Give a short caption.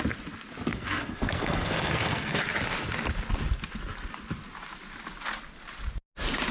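Mountain bike ridden over rooty, rocky forest singletrack: tyre noise on dirt and rock, with repeated knocks and rattles from the bike as it hits roots and stones.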